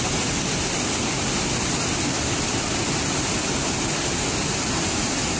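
Waterfall heard close up: a loud, steady rush of falling water with a strong high hiss, cutting in suddenly at the start.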